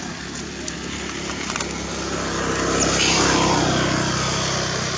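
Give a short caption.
A motor vehicle driving past.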